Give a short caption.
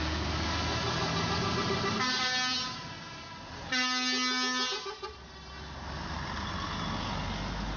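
Truck air horns sounding long, loud blasts one after another, with truck engine rumble underneath.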